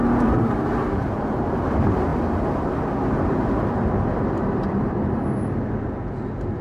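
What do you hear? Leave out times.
Ferrari GTC4 Lusso's V12 heard from inside the cabin: mostly road and wind noise at speed with the engine in the background.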